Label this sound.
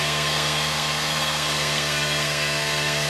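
small engine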